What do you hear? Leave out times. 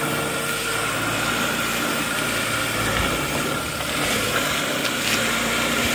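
Jeep Wrangler's engine running faintly at low revs as it crawls slowly over bare granite rock, with its pitch shifting slightly as the throttle changes.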